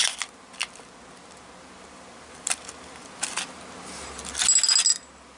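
Foil candy wrapper crinkling, then a handful of small hard candy tablets poured onto a ceramic plate, clattering and clinking with a bright ring for about half a second near the end.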